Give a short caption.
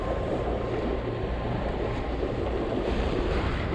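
Sea surf washing in over a rocky shore in the shallows, swelling and easing as the waves come in, with wind buffeting the microphone.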